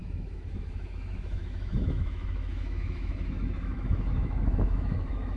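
A steady low rumble with a few soft knocks, the background noise of a roadside.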